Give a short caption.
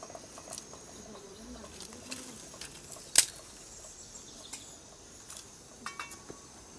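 Dry twigs and branches snapping and rustling as they are broken and laid for a wood fire.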